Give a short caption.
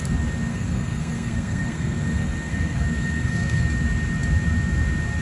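Jet airliner cabin noise during the climb after takeoff: a steady, low-heavy engine and airflow noise with a thin, steady high whine over it.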